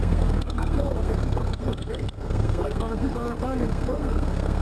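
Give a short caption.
Paramotor engine running just after being started.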